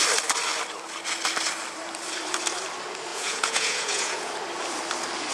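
Indistinct voice, likely the race's public-address announcer, heard over a steady outdoor hiss, with many scattered sharp clicks.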